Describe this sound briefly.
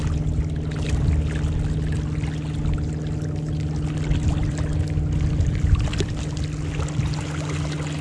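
A steady low hum made of a few held tones, over uneven rumbling wind noise on the microphone at the lakeshore.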